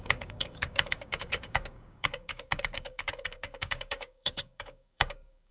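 Typing on a laptop keyboard: a quick, uneven run of key clicks that thins out after about four seconds into a few separate keystrokes, over a faint steady hum.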